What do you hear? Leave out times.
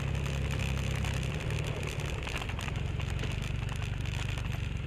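Sport motorcycle engines running as a group rides along, heard close up from a camera mounted on one of the bikes.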